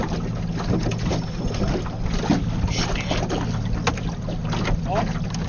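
Small tiller-steered outboard motor running steadily at trolling speed, a low even drone, with wind on the microphone.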